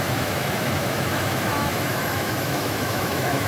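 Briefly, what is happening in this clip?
Small waterfall falling into a rock pool, a steady rush of water throughout, with people's voices over it.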